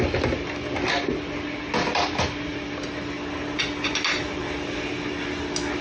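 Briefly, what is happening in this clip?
Kitchen handling sounds: a plastic blender jar and pots knocked and set down, with scattered clinks and taps.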